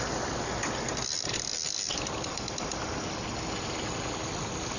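Fishing reel clicking: a fast, dense run of clicks for about a second, then a handful of separate clicks that stop about two and a half seconds in.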